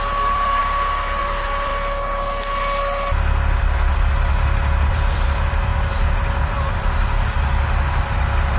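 Low rumble of a military armoured vehicle's engine running, with a steady whine over it. About three seconds in, the higher whine drops out and the rumble gets louder.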